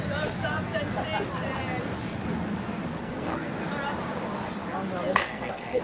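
Spectators chatting in the background, with one sharp click about five seconds in.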